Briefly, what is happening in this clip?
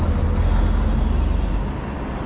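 Road traffic passing.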